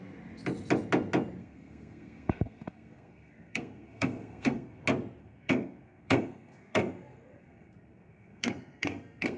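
Hand hammer striking metal at the hub of a rickshaw's rear wheel, working on the broken hub. The blows are sharp and ringing: a quick group of four about half a second in, a pair, a steady run of seven about half a second apart, then three more near the end.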